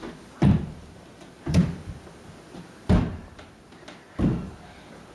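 A child's feet landing on a hardwood floor while jumping over a row of blocks: four thuds about a second and a quarter apart.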